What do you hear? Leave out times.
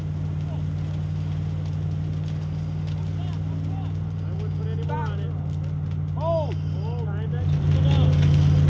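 A steady low engine drone.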